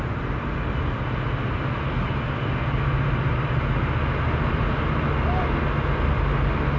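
Class 66 diesel freight locomotive's two-stroke engine running with a steady low drone, slowly getting louder as it approaches.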